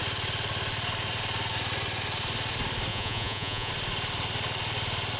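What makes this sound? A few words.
motorcycle engine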